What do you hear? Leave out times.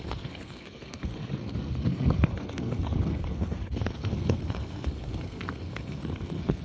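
Pea-sized hail and rain pelting down: a dense, steady patter dotted with many sharp ticks of hailstones striking.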